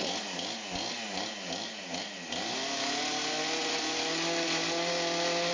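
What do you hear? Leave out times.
Craftsman S205 20-inch 46 cc two-stroke chainsaw running just after a cold start, its engine still cold.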